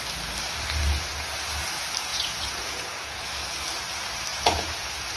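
Potato sticks deep-frying in hot oil in a stainless steel pan: a steady sizzle as they are dropped in one by one. A single sharp tap comes nearly four and a half seconds in.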